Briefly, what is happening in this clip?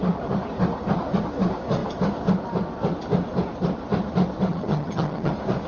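Steam locomotive working a train of coaches.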